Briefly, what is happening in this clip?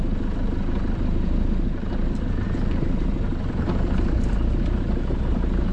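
Toyota Land Cruiser 70-series 4x4 engine running at low revs under load as it crawls up a rocky track, a steady low rumble with a few knocks of tyres and underbody on rock.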